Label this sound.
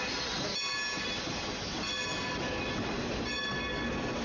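locomotive bell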